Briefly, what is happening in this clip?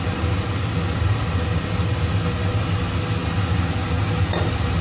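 A steady mechanical hum over a noisy rush.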